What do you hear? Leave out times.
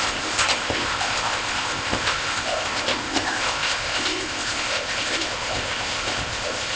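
Pancit odong noodles and vegetables stir-frying in a pan: a steady sizzle, with a utensil clicking and scraping against the pan now and then as the food is tossed.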